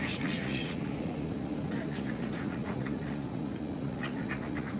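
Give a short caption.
Small hand-twisted herb grinder crushing dried rose petals and sage.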